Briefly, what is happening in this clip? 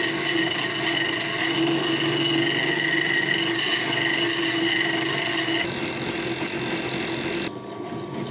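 A hand file rasping against a steel part that turns in a bench drill press, over the steady hum of the drill press motor. It comes as several clips.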